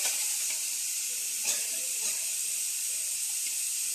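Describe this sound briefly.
Chopped vegetables sizzling as they fry in oil in a metal pot, with a steady hiss, while a metal slotted spoon stirs them, scraping and clicking against the pot many times.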